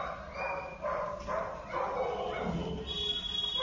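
A dog barking and yipping repeatedly, in short pitched calls about every half second.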